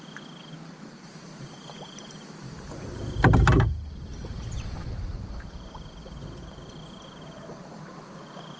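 Insects trilling in short, evenly repeated phrases. About three seconds in there is a loud thump with a few clicks as someone moves about in the small fishing boat, followed by a low rumble.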